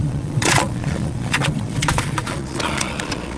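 Handheld camcorder handling noise: irregular clicks, rustles and scrapes over a low steady hum, cutting in abruptly from silence, with the loudest rustle just before half a second in.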